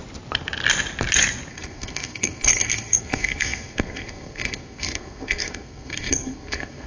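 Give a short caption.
Metal exhaust pipe expander being handled on a workbench.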